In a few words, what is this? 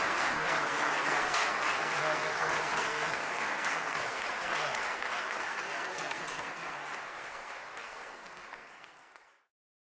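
applause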